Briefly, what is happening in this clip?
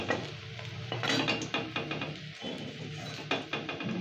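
Steel spatula scraping and clicking against a steel wok at irregular intervals while coconut fritters fry in shallow oil, with a faint sizzle between the strokes.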